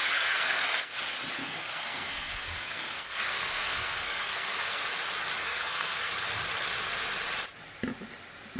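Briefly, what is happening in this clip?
Sliced jengkol dropped into hot oil in a wok, the oil sizzling loudly at once.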